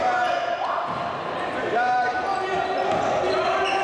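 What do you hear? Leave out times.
Basketball game sounds in a large gym: the ball bouncing on the hardwood court and voices calling out across the hall.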